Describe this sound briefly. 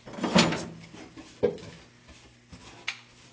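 Rough scraping and rubbing as an old rubber patch is pried and pulled off a truck's floor pan around the shifter opening.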